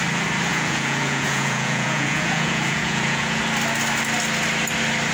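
Small gasoline engine of a portable concrete mixer running steadily at a constant speed.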